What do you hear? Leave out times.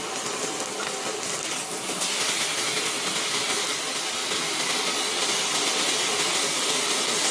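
T-bone steak sizzling on a hot cast iron grill pan.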